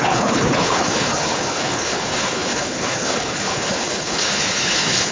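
Steam hissing steadily from GNR N2 tank locomotive No. 1744 standing close by, with a couple of light clanks in the first second and a brighter, higher hiss for about a second near the end.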